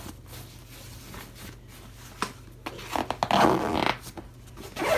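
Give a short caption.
Backpack zipper being pulled closed in several short runs with pauses between.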